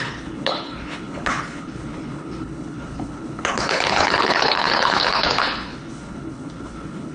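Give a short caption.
Giant silicone pop-it fidget toy having its bubbles popped.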